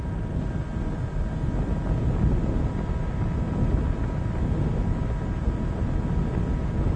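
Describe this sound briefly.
A radio-controlled model airplane's motor and propeller whine steadily in flight, heard from on board with wind rushing over the microphone.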